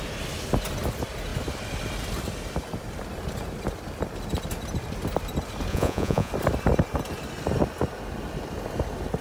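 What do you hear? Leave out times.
Vehicle driving along an unpaved dirt road, heard from inside: a steady low rumble of tyres and engine, wind buffeting the microphone, and frequent knocks and rattles from bumps in the road.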